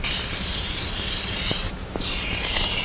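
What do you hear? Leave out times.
Chalk scraping along pavement as lines are drawn.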